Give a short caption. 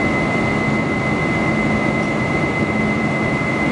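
Cabin noise of a Boeing 747-400's Pratt & Whitney PW4056 turbofans in the climb, heard from a window seat over the wing: a steady rush of engine and air noise with a thin, steady high whine and a low hum.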